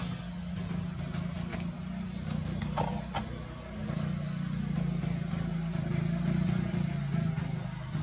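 A motor engine running with a steady low drone that grows a little louder about halfway through, with a few faint clicks over it.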